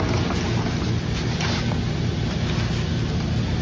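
Workshop room noise: a steady low hum with a few faint clicks near the start and around the middle.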